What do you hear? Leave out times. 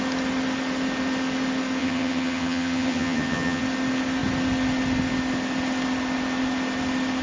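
Everlast 205 plasma cutter's cooling fan running at idle, a steady whirring hum with a held tone.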